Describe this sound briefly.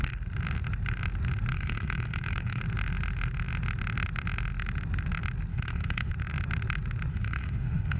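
Steady rushing wind on the microphone of a camera riding on a road bicycle at speed, with rumble from the tyres on the asphalt.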